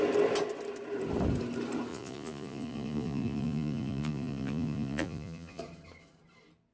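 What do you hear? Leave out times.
Drill press motor running a 1-inch annular cutter through 3/8-inch mild steel plate.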